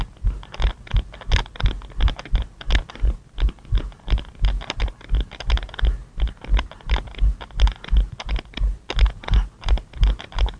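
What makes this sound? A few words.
footsteps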